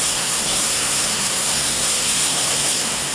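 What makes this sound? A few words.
factory ambience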